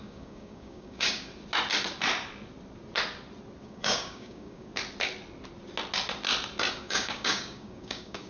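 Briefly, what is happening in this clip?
Hands tapping and slapping against bare forearms as the arms are crossed and shifted, in quick clusters of sharp taps with short pauses between them.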